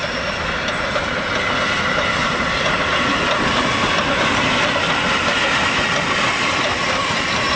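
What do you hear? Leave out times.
NGG16 Garratt narrow-gauge steam locomotive working a goods train, its exhaust and the wagons' wheels on the rails making a steady rumble.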